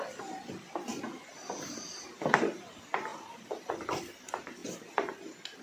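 Footsteps, about one to two a second, with one louder step about two and a half seconds in. A brief high chirp sounds near two seconds.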